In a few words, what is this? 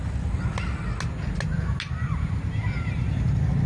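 wooden stick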